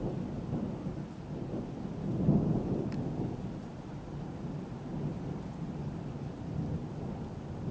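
Rolling thunder, a long low rumble that is loudest about two and a half seconds in and swells again near the end, over a steady hiss of rain.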